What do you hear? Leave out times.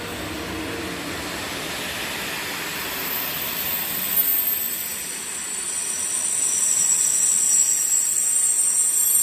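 Train running along the track, a steady rumble with high-pitched wheel squeal.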